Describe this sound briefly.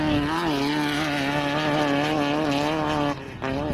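VW Beetle race car's air-cooled flat-four engine running hard as it passes close by, its note wavering as the car bounces over rough ground.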